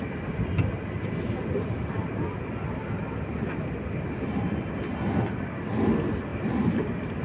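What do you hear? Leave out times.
Steady low background rumble, with faint murmured voices now and then.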